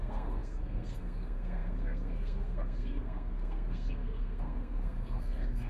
Taipei, Taiwan - Tamsui Line (Taipei Metro)
from Shuanglian station to Chiang Kai-shek Memorial Hall station, Binaural recordings, Zoom H4n+ Soundman OKM II